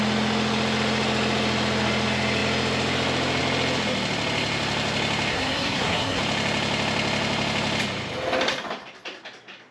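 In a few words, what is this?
tractor engine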